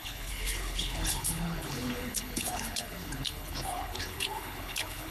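Irregular light clicks and scrapes of a steel fork against a steel plate while eating, over a low background murmur.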